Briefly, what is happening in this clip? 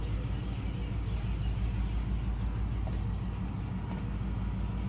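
Diesel locomotive engine running with a steady low drone as a passenger train rolls slowly along the track, with wheel and coach rumble.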